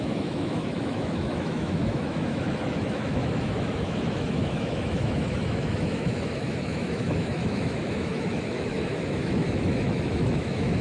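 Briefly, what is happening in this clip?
Steady, loud rushing of a fast brown river's water close to the microphone, with no breaks or changes.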